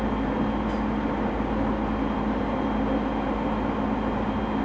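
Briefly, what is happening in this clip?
Running sound heard from inside a JR East 209 series 0 EMU motor car with its original, un-renewed traction equipment, the train moving at speed along the line. A steady rumble of wheels on rail carries a steady motor and gear hum.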